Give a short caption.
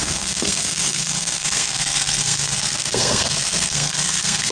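Stir-fried noodles and vegetables sizzling steadily in a non-stick wok while a wooden spatula tosses them, with irregular scrapes and knocks of the spatula against the pan.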